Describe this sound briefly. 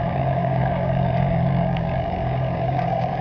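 Steady wind and road noise from riding a bicycle through city traffic, picked up by a GoPro mounted on the bike, over the low rumble of vehicle engines.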